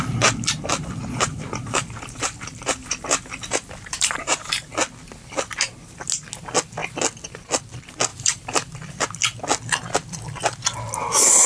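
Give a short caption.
Close-up eating sounds of ramen with chonggak (young radish) kimchi: steady crunching and chewing clicks.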